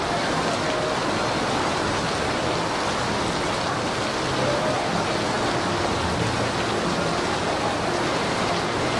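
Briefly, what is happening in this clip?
Torrential downpour falling on paving and flooded pavement: a steady, unbroken hiss of heavy rain.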